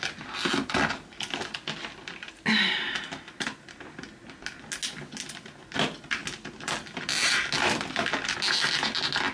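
Skincare product packaging being unwrapped by hand, crinkling and tearing in irregular rustles with sharp clicks, busier near the end.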